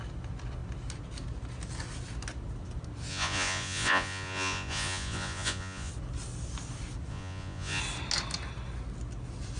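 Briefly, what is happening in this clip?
Paper pages of a coloring book being turned and pressed flat.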